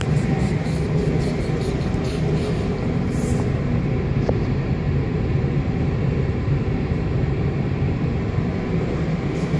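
Steady low background hum, with a few faint clicks and knocks of the phone being handled and moved about.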